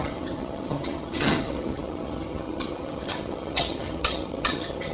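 Spatula knocking and scraping against a metal muffin tin as cooked eggs are lifted out of the cups: one louder knock about one and a half seconds in, then a run of light clicks about every half second.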